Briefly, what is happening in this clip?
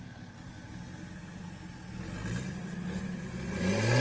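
An off-road tube-frame proto buggy's engine revving up and down again and again as it crawls over rough ground.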